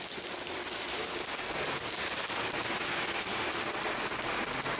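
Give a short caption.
Steady rain falls throughout.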